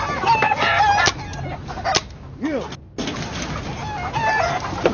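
A rooster crowing, with one call of about a second near the start and a shorter one about four seconds in, among clucking chickens. Two sharp knocks come in between.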